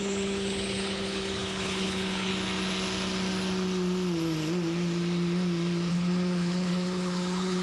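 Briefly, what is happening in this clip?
Turbocharged Cummins diesel in a Dodge Ram pickup at full throttle, pulling a sled.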